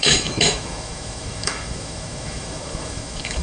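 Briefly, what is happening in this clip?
Metal pizza-cutter wheel clinking as it is set down on a work mat.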